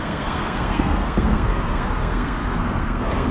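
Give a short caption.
City street traffic.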